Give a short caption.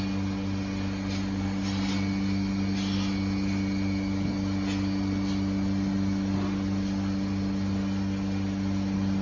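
Steady electrical hum of barn machinery.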